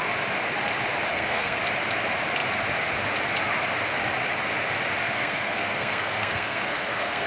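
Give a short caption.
Heavy rain falling steadily.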